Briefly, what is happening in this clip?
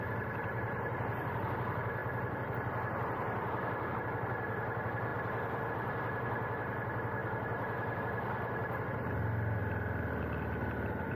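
Royal Enfield Interceptor 650's parallel-twin engine running steadily, heard from the handlebar.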